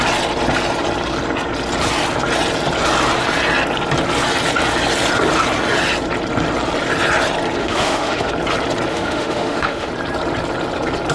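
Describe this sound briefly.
A metal slotted spoon stirring a fish stew in red sauce in a stainless steel pot: a steady wet stirring sound, with sharp clicks now and then where the spoon knocks against the pot.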